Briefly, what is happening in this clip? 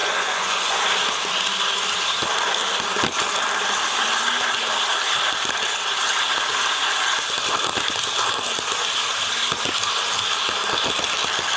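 KATO N-gauge model train running along its track, heard from a camera riding on one of its wagons: a steady mechanical whir with many small, irregular clicks and rattles.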